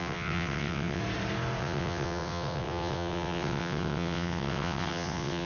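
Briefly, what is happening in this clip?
A car doing burnout donuts: its engine held at high revs, the pitch wavering as the throttle works, over the hiss and squeal of spinning tyres.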